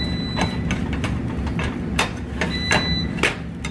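A plastic spatula clicking and scraping against a small nonstick frying pan in a few sharp knocks. Over a steady low hum, an air fryer beeps twice, about two and a half seconds apart, each beep lasting about half a second: its timer going off.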